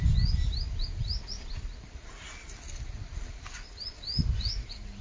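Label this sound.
bird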